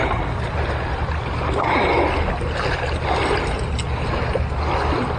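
Sea water washing against shoreline rocks over a steady low rumble. There are two brief louder sounds, one right at the start and a sharper one about one and a half seconds in.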